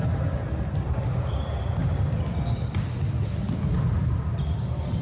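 Volleyballs being hit and bouncing on a hardwood gym floor, many scattered sharp smacks and thuds, echoing in a large hall, with a few short high squeaks and players' voices.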